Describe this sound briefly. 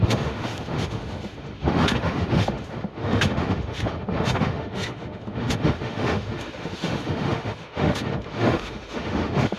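Spade blade chopping and scraping into dry, hard-packed soil in irregular repeated strikes while a planting hole is dug, with clods breaking loose.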